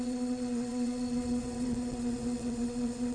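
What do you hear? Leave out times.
Brushless motors and propellers of a multirotor drone, driven by ZTW Spider 40A ESCs flashed with SimonK firmware, whining steadily in flight as heard from the craft's own camera, the pitch drifting slightly with throttle.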